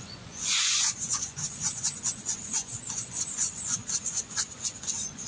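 A bristle brush sweeping dirt off a freshly picked bolete mushroom, in faint, quick, scratchy strokes about four a second, with one longer, louder sweep about half a second in.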